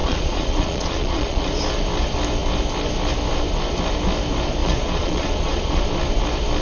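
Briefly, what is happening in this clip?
Steady low background noise with a faint continuous hum and no distinct events.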